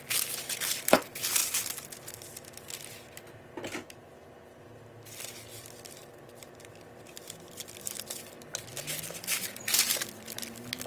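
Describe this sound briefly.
Hands kneading a soft dough on a wooden board: irregular sticky squishing, pulling and tearing of the dough, with a few sharp knocks against the board.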